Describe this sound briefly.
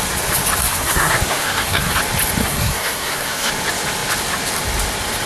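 Airedale Terrier puppy panting faintly while it plays.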